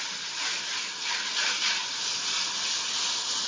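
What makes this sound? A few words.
tumbling barrel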